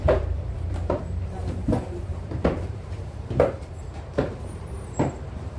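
Footsteps climbing a carpeted wooden staircase: a steady series of dull thuds, about one step every second.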